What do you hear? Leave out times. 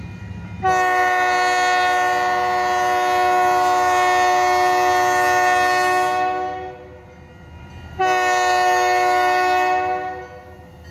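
Diesel freight locomotive's multi-note air horn sounding a chord while blowing for a road crossing: two long blasts.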